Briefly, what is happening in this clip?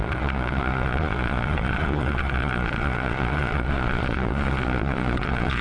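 Steady rush of wind buffeting a bike-mounted action camera's microphone while riding a road bike, mixed with the bike's running noise on the road and a few light knocks.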